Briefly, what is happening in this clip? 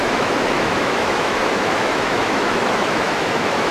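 Fast river rapids rushing over rocks, a steady, unbroken rush of water.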